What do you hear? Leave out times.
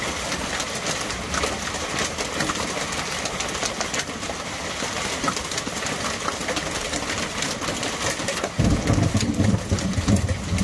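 Hailstorm: hail and heavy rain pelting down in a dense, steady patter of many small impacts.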